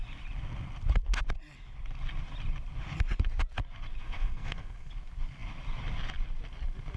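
A large spinning reel being cranked steadily against a heavy fish hooked deep on a jig. Wind rumbles on the microphone throughout, and a few sharp knocks from the rod and reel being handled come around one and three seconds in.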